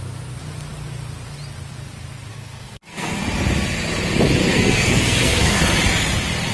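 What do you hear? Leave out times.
Outdoor ambient noise.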